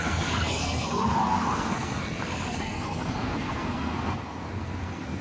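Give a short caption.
Busy city road traffic.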